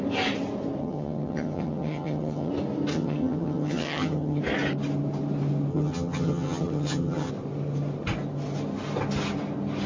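Irregular scraping, shuffling and knocking of bodies, gear and boots against rock as people scramble through a tight cave passage. Underneath is a low sustained hum that changes pitch a few times.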